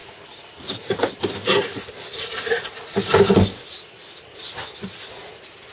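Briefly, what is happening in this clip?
Light knocks, taps and rubbing of plywood pieces being handled and fitted against each other on a wooden workbench.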